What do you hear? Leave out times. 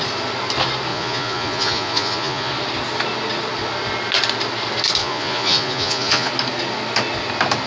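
Scattered clicks and taps of a small SSD retail box being handled and opened.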